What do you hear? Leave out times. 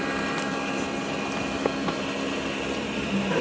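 Irregular clicks, taps and crackles of a sheet of cut vinyl being handled, lifted and worked with a pointed weeding tool, over a steady hum.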